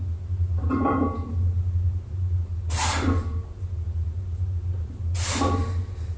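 A bench-pressing lifter breathing forcefully between reps, two hissing breaths about two and a half seconds apart, over a steady low hum. A short pitched sound comes about a second in.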